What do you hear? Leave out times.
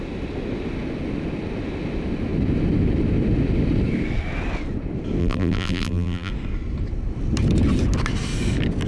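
Wind from the paraglider's airspeed buffeting a camera microphone.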